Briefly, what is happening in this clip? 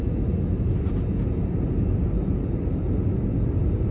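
Steady cabin noise of an Airbus A320 in flight: a loud, even rush of engine and airflow noise, deep and without breaks, heard from inside the passenger cabin during the descent.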